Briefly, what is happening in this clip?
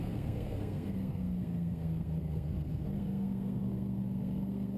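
MGB GT V8's Rover V8 engine racing under load, heard from inside the cabin, its revs climbing and dropping through gear changes and corners.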